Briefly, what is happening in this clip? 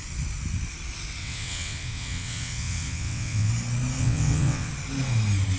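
Aerosol spray-paint can hissing as red paint is sprayed onto a PC case panel.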